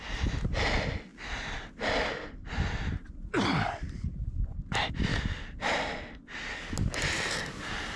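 Skis scraping and hissing on snow in quick short turns, about two a second, with one louder swish carrying a falling tone about three and a half seconds in.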